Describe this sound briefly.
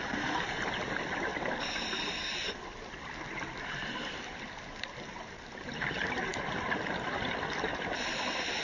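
Scuba diver breathing through a regulator underwater.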